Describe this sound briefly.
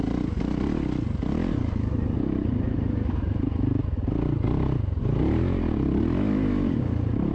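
Yamaha YZ450FX single-cylinder four-stroke dirt bike engine running under way at low to moderate revs, recorded on the bike.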